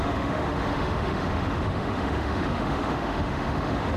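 Steady cockpit noise of an Embraer KC-390 taxiing: its two IAE V2500 turbofan engines running, blended with the hiss of air on the flight deck, an even low-heavy noise with no sudden changes.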